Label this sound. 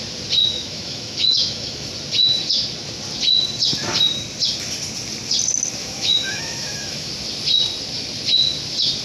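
bird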